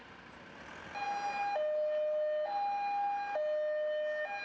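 Emergency vehicle's two-tone siren, starting about a second in and switching back and forth between a high and a low tone, each held just under a second.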